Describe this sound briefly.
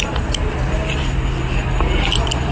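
A metal leash snap hook being unclipped from a dog's collar, with a few faint scattered clicks and rustles over a quiet background.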